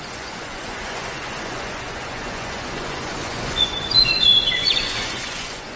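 A steady background hiss, with a few brief high chirps, like a small bird's, about three and a half to four and a half seconds in.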